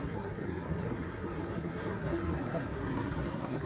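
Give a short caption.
Steady casino-floor din: an even background of indistinct voices and machine noise, with no clear tune or chimes from the slot machine.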